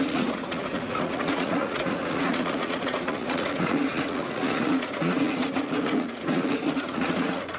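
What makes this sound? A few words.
excavator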